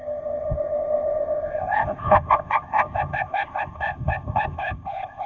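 A person's long held vocal cry, then rapid high-pitched laughter of short repeated bursts, about five a second, from about one and a half seconds in.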